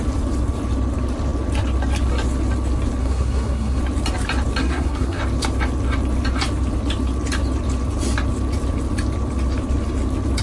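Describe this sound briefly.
Sauce with beef and octopus simmering in a tabletop grill pan, bubbling steadily, with scattered light clicks of chopsticks against the pan and soft eating sounds. A steady low hum runs underneath.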